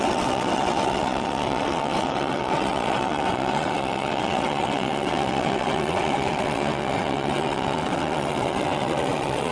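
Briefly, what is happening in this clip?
New Holland 8080 MS combine harvester running as it cuts and threshes ripe rice, its engine and threshing machinery making a steady, dense mechanical noise.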